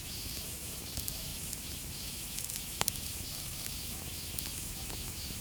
Sound effects > Natural elements and explosions
Quema eucalipto Valparaiso
Ambient. Fire burning eucaliptus.